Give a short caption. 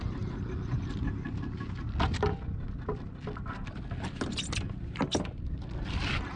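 A boat engine running steadily at slow trolling speed.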